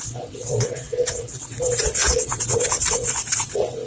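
Quick, irregular rubbing and scratching strokes of a surface being scrubbed to clean off marker.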